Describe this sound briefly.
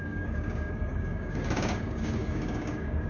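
Interior ride noise of a Scania Citywide CNG city bus under way.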